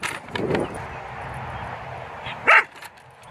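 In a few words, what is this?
dog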